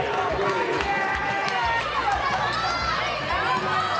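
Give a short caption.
Basketball game sound in a gym.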